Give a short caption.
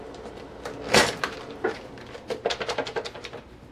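Plastic food container, its snap-on lid and a paper plate being handled on a stove top.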